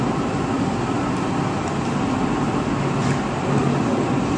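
Steady street traffic noise: a continuous hum of passing vehicles.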